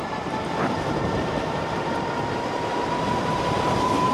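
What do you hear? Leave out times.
Riding an electric bike: wind rushing over the microphone and road noise, with a steady whine that slowly rises in pitch and loudness that swells and eases several times.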